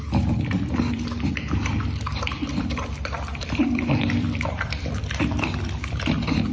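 A bully-breed dog licking and lapping food scraps off a metal plate: a steady run of quick wet smacks and clicks, with low humming tones coming and going between them.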